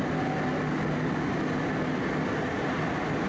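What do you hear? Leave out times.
Tokyo Metro 05 series chopper-control train running, heard inside the passenger car: a steady rumble of wheels and running gear with faint level whining tones from the high-frequency chopper control and traction motors.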